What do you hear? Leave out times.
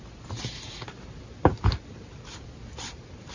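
Felt dot-tip of a Clean Color Dot marker dabbing dots onto planner paper.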